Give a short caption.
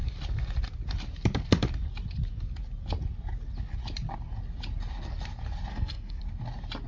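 Handling noise: paper crinkling and scattered small clicks and taps of hands working paper and small metal engine parts.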